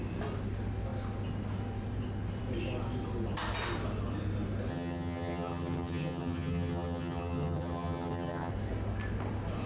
Berlin Tegel airport terminal D
early morning ambience at terminal D, Tegel airport.